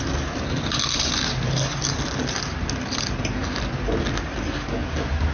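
Potato crisps being crunched and chewed in the mouth, with a burst of crisp crackling about a second in and a few lighter crunches around three seconds.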